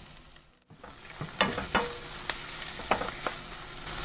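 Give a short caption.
Flaked milkfish frying in oil in a wok, sizzling, while a wooden spoon stirs it and taps against the pan now and then.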